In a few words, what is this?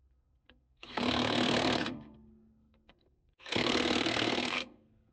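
impact wrench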